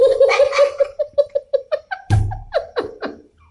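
A person laughing in a quick run of short 'ha-ha' pulses that trails off over about two seconds, then a single dull thump.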